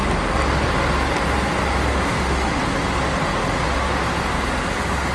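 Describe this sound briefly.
A freight train of empty flat wagons rolling past close by at speed, the wagons clattering and rumbling over the rails.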